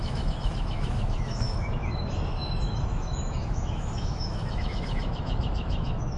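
Outdoor park ambience: birds chirping in quick repeated trills and short whistles over a steady low rumble.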